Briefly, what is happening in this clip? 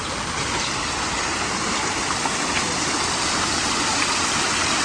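Shallow stream spilling over a low row of rocks in a small cascade: a steady rushing splash that grows slightly louder as it goes on.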